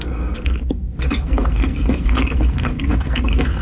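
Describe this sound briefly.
Close-up eating sounds: chewing with many small mouth clicks.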